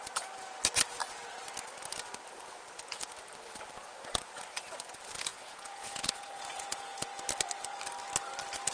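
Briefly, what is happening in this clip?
Irregular clicks and knocks of a 26cc two-stroke weed eater engine's plastic shroud, screws and tools being handled on a concrete floor as the engine is taken apart.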